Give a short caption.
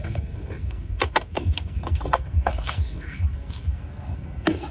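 Hands handling Orbeez water beads and a clear plastic case in a plastic tub: scattered sharp clicks of beads and plastic.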